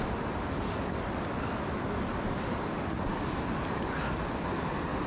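Steady rushing of the Youghiogheny River's whitewater, with soft footsteps on the wet, rocky trail about once a second.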